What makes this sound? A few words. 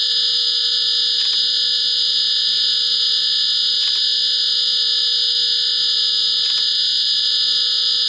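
hard drive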